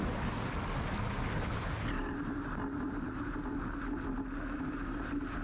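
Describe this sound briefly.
A vehicle drives through a shallow rocky creek: water rushes and splashes with a motor running underneath.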